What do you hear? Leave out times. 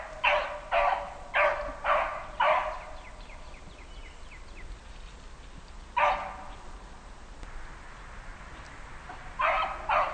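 Beagles baying on a rabbit's trail.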